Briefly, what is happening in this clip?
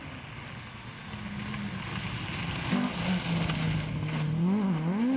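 Rear-wheel-drive rally cars driven hard on a stage, their engines revving up and down as the pitch repeatedly climbs and drops through gear changes and corners.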